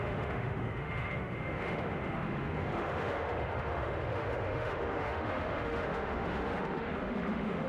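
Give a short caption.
Boeing 737-800's twin CFM56-7B turbofan engines at takeoff thrust, a loud, steady jet noise as the airliner rolls, lifts off and climbs out.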